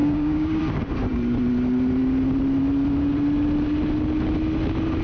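Yamaha RD350 HT's two-stroke parallel-twin engine under hard acceleration. Its pitch climbs as it pulls, drops once about half a second in as it shifts up a gear, then climbs steadily again.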